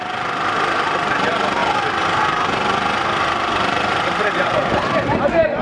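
Many voices of a marching crowd at once: a steady, dense babble, with one voice standing out near the end.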